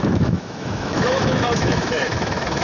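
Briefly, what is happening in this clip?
Location sound that changes with the shots.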